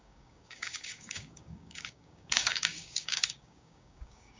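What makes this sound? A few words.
plastic wrapper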